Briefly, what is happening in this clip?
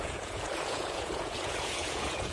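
Small waves splashing and washing against the rocks along a concrete seawall, with wind buffeting the microphone.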